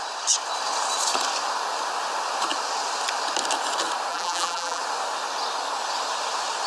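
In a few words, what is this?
birds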